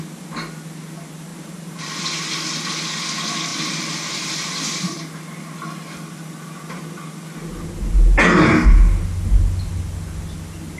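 Kitchen tap running for about three seconds, then a loud cough about eight and a half seconds in, over a steady low hum.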